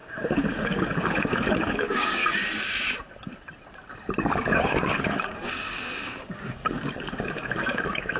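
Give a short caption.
Scuba diver breathing through a regulator underwater.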